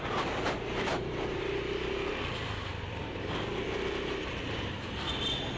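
Wind rushing over a helmet-mounted camera's external mic while riding a motorcycle, a steady low rumble with the motorcycle's engine running underneath.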